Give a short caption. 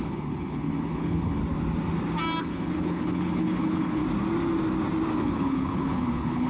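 Heavy truck's diesel engine running.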